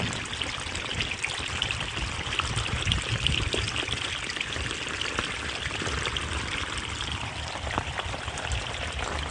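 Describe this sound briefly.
Steady splashing and trickling of water, a hiss dotted with small drips.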